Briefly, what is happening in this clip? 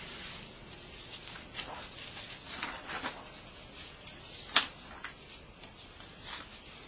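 Sheets of drawing paper being handled and turned over in a stack.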